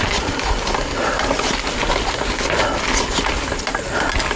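Mountain bike riding over a dirt trail: steady rolling tyre noise with frequent irregular clicks and rattles from the bike as it bumps along.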